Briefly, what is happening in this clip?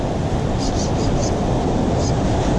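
Ocean surf surging and washing through a rock gutter: a steady, rumbling rush of white water.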